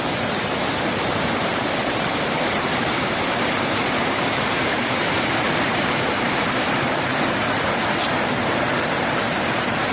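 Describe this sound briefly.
Mountain stream and waterfall rushing over granite boulders in a steady roar of water.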